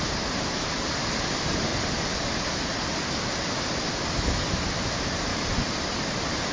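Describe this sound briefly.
Water from a small dam release pouring down a concrete spillway and churning into white water below: a steady rushing.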